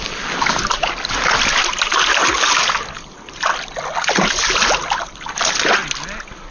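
A hooked pike thrashing and splashing at the water's surface, in irregular bursts of splashing.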